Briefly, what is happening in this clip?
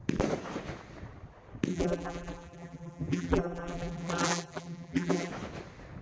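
A 19-shot consumer firework barrage cake firing.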